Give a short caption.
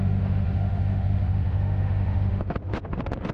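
Piston engine and propeller of a single-engine high-wing light aircraft running on the ground, a steady low drone.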